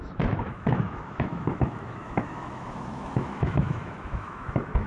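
Fireworks display: aerial shells bursting in an irregular string of a dozen or so sharp bangs and booms.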